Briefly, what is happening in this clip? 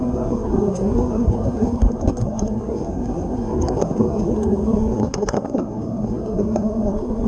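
Road bike on carbon wheels rolling along, its tyres rumbling over a gravel path.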